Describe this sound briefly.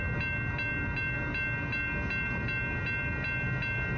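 Double-stack intermodal container cars of a Union Pacific freight train rolling slowly past, their wheels rumbling and clattering on street-running track.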